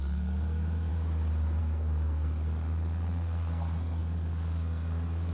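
Heavy equipment engine throttled up and held at a steady high run, under load as the skid steer tries to pull the Lull Highlander 844 forklift out of deep snow.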